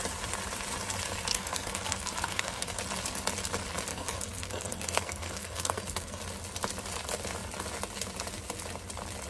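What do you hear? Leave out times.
Egg-coated kimbap slices frying in oil in a nonstick pan.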